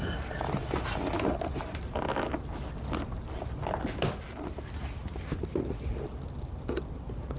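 Handling noise from a car's interior door panel: plastic trim clicks and scrapes as the cap over the door-pull screws is lifted and a Phillips screwdriver works the screws beneath it. Scattered sharp clicks, the sharpest about three and a half seconds in.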